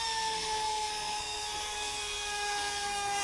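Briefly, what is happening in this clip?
Compact trimmer router running and cutting, trimming the overhanging edge of a glued-on countertop sheet flush. It is a high motor whine whose pitch wavers as the bit is loaded against the edge.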